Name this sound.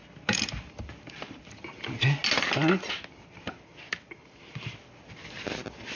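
ratchet wrench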